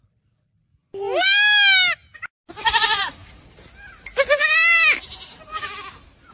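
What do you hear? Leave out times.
Baby goats (kids) bleating.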